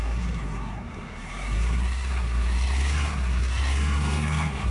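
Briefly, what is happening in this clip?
Medium-duty tow truck's engine running under load as it pulls a fifth-wheel trailer, its pitch wavering as the throttle changes.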